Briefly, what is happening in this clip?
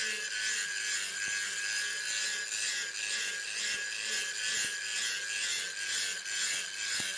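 Handheld angle grinder with a red abrasive disc grinding a steel axe head forged from leaf spring, the motor holding a steady high whine under the grinding noise of the disc on the steel.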